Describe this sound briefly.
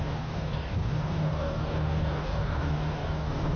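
Open-field ambience: a low steady rumble and a thin steady high-pitched whine.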